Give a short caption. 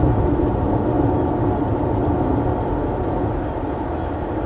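A car driving at steady speed.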